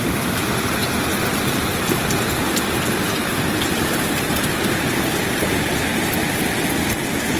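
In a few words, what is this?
noise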